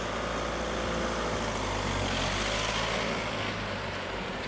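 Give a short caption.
Double-deck TGV Duplex high-speed train passing over a level crossing.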